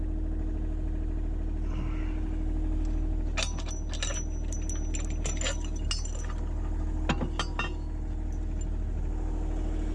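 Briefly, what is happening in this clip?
Kubota KH-60 mini excavator's diesel engine running steadily while digging, with scattered metallic clinks and clanks.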